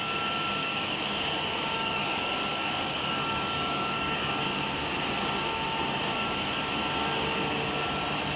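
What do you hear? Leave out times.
HOMAG Optimat KL 77 edge banding machine running: a steady whir of its motors with the rush of air through the dust-extraction hoses, and a few thin whining tones that come and go.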